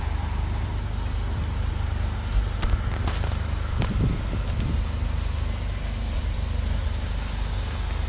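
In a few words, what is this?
car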